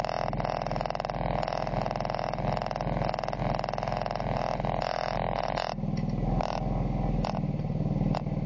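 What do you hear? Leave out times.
150cc Kandi dune buggy's single-cylinder GY6 four-stroke engine idling.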